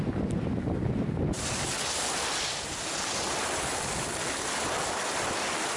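Wind buffeting the camera microphone during a ski run as a low rumble, which cuts off abruptly about a second in. It gives way to a steady bright hiss of skis sliding over packed snow.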